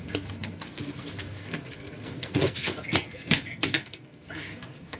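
Irregular knocks and slaps, loudest in a cluster about halfway through, as a hooked billfish is hauled out of the water and aboard a sailboat.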